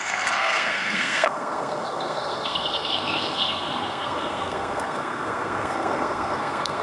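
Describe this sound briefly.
Small birds chirping and trilling over a faint outdoor hiss.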